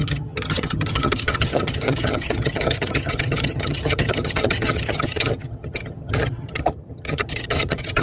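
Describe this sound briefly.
Rapid, steady metallic clicking from a chain hoist being worked.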